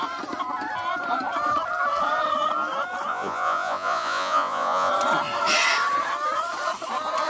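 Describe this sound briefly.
A flock of hens clucking continuously, many calls overlapping.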